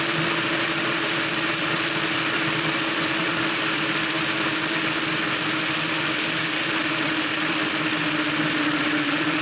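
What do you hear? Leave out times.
DCB performance boat's engines running at high speed under a dense rush of wind and water, heard from the open cockpit. The engine drone falls slowly in pitch as the boat slows from about 148 to about 104 mph.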